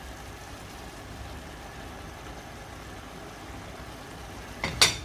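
Steady low hiss of a pot of meat and potato filling cooking on the stove. About five seconds in comes a sharp clack of a utensil against the pot.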